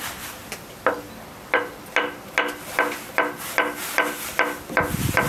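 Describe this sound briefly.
Kitchen knife cutting cucumber on a wooden cutting board: a few scattered cuts.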